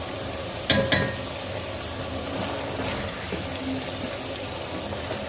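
Chicken pieces sizzling steadily as they fry in oil in an aluminium pot. Two sharp metallic knocks with a short ring about half a second in.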